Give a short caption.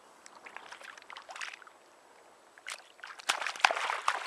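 Water dripping and sloshing as a carp is lowered by hand into shallow water.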